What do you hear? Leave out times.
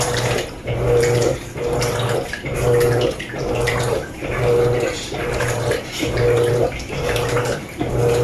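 Electrolux top-loading washing machine in its wash agitation, churning a heavy king-size blanket in a drum filled to the extra-high water level.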